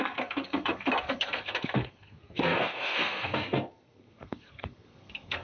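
Mealworm substrate, with larvae and pupae, being sifted through a stacked mesh sieve: a couple of seconds of rapid rattling clicks, then about a second of rushing, sifting noise, then a few scattered taps.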